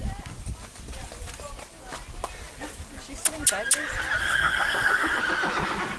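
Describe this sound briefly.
A horse whinnying.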